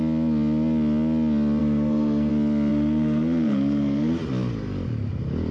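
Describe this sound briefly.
Snowbike's 2014 Honda CRF450R single-cylinder four-stroke engine running under load.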